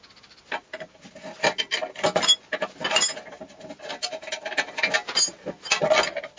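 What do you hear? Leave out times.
Steel engine/gearbox mount parts being bolted together by hand.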